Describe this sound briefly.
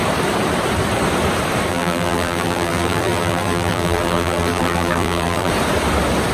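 Shallow, rocky river rushing through small rapids over boulders: a steady, even rush of water.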